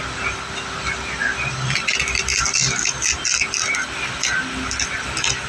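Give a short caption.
Small knife cutting and scraping along fresh green bean pods.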